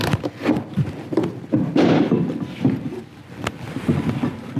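Ski-Doo snowmobile drive belt being handled and worked onto the clutch pulleys by hand: scattered knocks and clicks of rubber and metal, with a short scraping rub about two seconds in.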